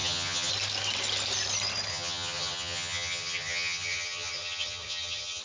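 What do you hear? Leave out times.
Water dripping and trickling around a garden pond after a rainstorm, with birds chirping, over a low steady hum.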